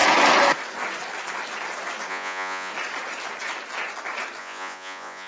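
Audience applauding at the end of a talk. The full applause cuts down abruptly a little under half a second in, and quieter scattered clapping carries on and fades.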